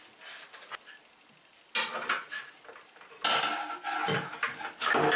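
Metal clinks and knocks from handling a shower riser rail, its wall brackets and a screwdriver and Allen key against the tiles. It is nearly quiet at first, then a run of sharp clinks with short ringing starts about two seconds in, the loudest about three and a half and five seconds in.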